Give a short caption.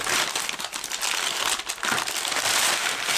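Plastic poly mailer bag crinkling as it is handled.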